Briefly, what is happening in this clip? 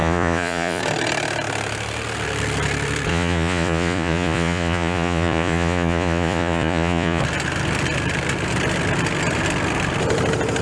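Engines of a column of tracked armoured vehicles running as they move off on snow, a steady mechanical drone with a low engine note.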